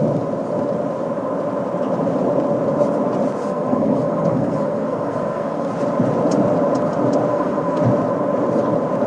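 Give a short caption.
Steady cabin noise of a 2024 Toyota RAV4 moving at road speed: an even hum of road and tyre noise with a faint steady tone running through it.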